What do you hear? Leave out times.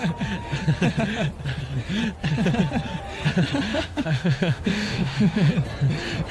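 Men laughing heartily, a long run of quick, repeated ha-ha bursts with more than one voice overlapping, over a steady hiss.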